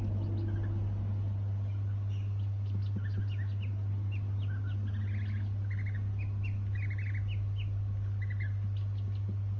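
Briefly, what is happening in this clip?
Ducklings peeping.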